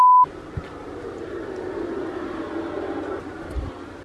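A steady, single-pitch 1 kHz test-tone beep of the kind played over colour bars. It lasts about half a second and cuts off abruptly, leaving only faint background noise.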